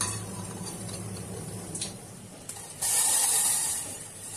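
Silence at first, then a low steady hum with a few clinks of a steel vessel. About two and a half seconds in, milk being poured into a stainless steel pan splashes loudly for about a second, then keeps running more quietly.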